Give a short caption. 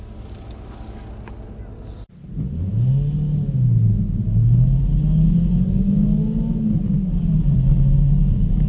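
Supercharged car engine heard from inside the cabin on a full-throttle drag-strip pass.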